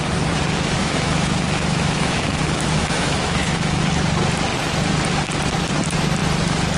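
Cat purring faintly and steadily while kittens nurse, swelling and fading in long waves. A few small clicks come through, the sharpest about six seconds in.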